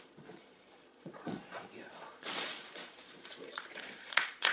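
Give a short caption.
Handling sounds of unboxing.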